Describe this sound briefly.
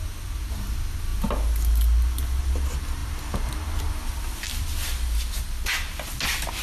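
Round plastic tail lamps being handled and shifted on a steel bar: scattered light clicks, taps and glove rustles.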